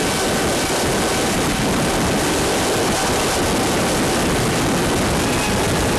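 VAS Banshee foam FPV flying wing in fast flight, heard from its onboard camera: a loud, steady rush of wind on the microphone mixed with the buzz of its electric motor and propeller, with a faint steady whine.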